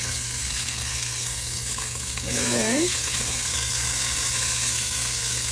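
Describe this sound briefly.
Beef short ribs sizzling in hot oil in an enamelled cast-iron Dutch oven as they are seared and turned with tongs.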